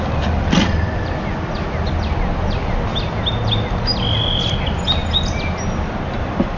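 A sharp knock about a second in, then a songbird singing a run of short high chirps and a brief held whistle, over a steady low hum.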